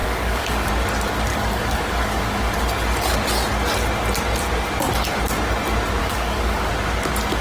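Small knife cutting raw chicken thigh meat away from the bone on a plastic cutting board: soft wet squishing of the flesh, with a few sharp knife clicks on the board, the loudest about halfway through, over a steady low hum.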